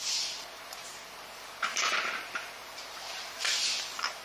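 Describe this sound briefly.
Ganesh pull-cord vegetable chopper at work on tomato. First a few knife clicks and tomato pieces dropped into the plastic bowl, with the lid clicking shut.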